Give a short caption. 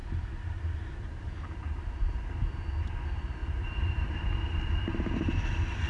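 Wind rushing over an action camera's microphone in paraglider flight, a steady low rumble.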